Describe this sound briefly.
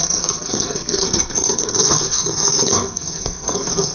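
Young kittens meowing now and then in short, arching cries, over a constant light scratching and scrabbling of claws on a cardboard box.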